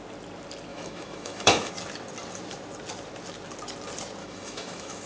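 Wire whisk stirring flour in a stainless steel bowl, with faint light ticks and scrapes of the wires against the metal. One sharp metal clink comes a little under one and a half seconds in.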